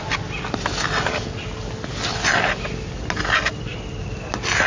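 A metal spoon scraping thick kheer out of a metal wok into a steel bowl: a series of short scrapes with a few sharp metallic clicks between them.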